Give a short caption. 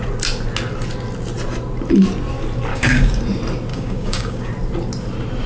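Close-up eating of lobster tail and snow crab meat.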